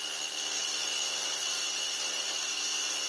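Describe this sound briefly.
Tile saw running steadily, its blade cutting a small piece of petrified wood.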